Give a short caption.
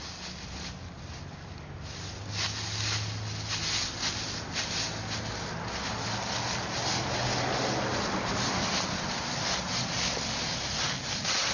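Dry fallen leaves rustling and crunching under a toddler's small footsteps as he wades through a deep drift of them.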